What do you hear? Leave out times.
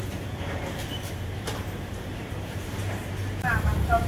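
Steady low rumble of the Santorini Palace high-speed ferry's engines.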